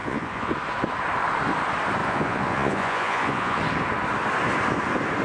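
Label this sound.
diesel train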